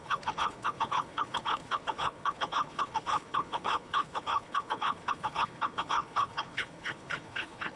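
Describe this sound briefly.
Chukar partridges calling.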